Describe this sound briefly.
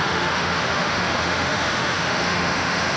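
New Holland CX8.85 combine harvester running while threshing barley.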